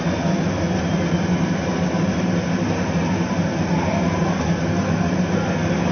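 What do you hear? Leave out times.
Steady low drone of a kitchen fan running.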